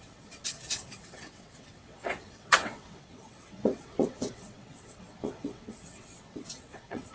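Dry-erase marker writing on a whiteboard: faint, short, irregular squeaks and taps as the words are written, with one sharper tap about two and a half seconds in.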